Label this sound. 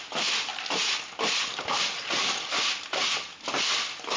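dog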